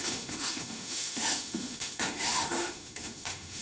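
Tempering of mustard seeds, dals, curry leaves, green chilli and asafoetida sizzling in hot oil in a pan while being stirred, with a few sharp knocks of the stirring utensil against the pan.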